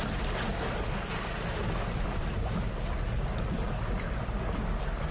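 Wind buffeting the microphone on a small fishing boat at sea, over the wash of water against the hull, in uneven gusts. A few faint ticks come in the second half.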